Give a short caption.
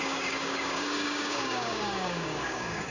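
Electric mixer grinder with a steel jar grinding biscuits into crumbs. Its motor runs with a steady whine.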